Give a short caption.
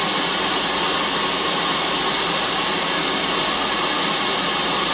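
Steady hiss of noise, like static, unchanging throughout.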